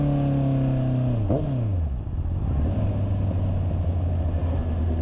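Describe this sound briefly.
Honda CB650R's inline-four engine running under way: its note climbs under throttle and drops sharply at each gear change, several times.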